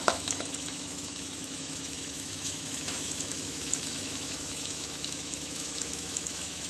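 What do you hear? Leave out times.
Spiced potato masala sizzling in a kadhai while a metal spatula stirs and mashes boiled potatoes into it.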